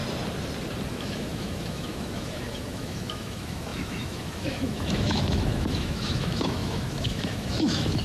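A hushed tennis crowd, then a serve and rally on a hard court: about four sharp pops of rackets striking the ball and the ball bouncing, starting about four and a half seconds in.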